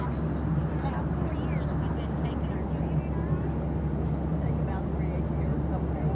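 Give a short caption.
Airliner cabin noise: a steady low drone with no change in level, under indistinct, muffled voices of nearby passengers.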